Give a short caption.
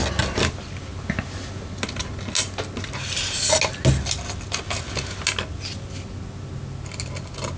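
Small RC kit parts being handled and fitted by hand: scattered light clicks and knocks of small plastic and metal pieces.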